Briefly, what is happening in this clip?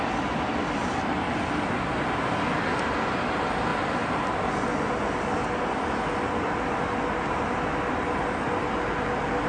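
Steady urban background noise: a continuous low rumble of distant city traffic with a faint steady hum running through it.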